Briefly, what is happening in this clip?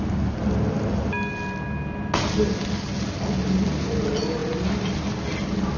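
An egg omelette sizzling steadily on a flat griddle (tawa) as a spatula presses and folds it.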